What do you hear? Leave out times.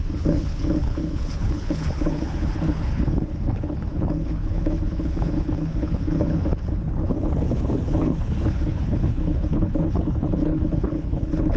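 Steady wind buffeting the microphone of a GoPro mounted on a moving cargo bike, mixed with the rumble of the bike's tyres on a wet, slushy road.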